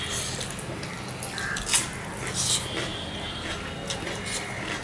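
Two people eating rice and curry by hand: fingers squishing and mixing the rice on plates, wet chewing and mouth smacks, with many small scattered clicks. A steady low hum runs underneath.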